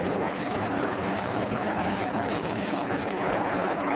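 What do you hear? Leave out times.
Four Su-27 fighters flying over in formation, their AL-31F turbofan engines giving a loud continuous jet roar.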